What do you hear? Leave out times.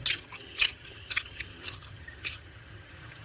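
Close-up sounds of a person biting and chewing egg-battered fried toast soaked in curry, wet mouth sounds with crisp crunches of the toasted crust.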